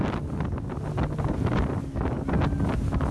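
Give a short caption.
Outboard motor of a small fiberglass boat running at speed, the hull slapping through choppy water with spray and wind buffeting the microphone.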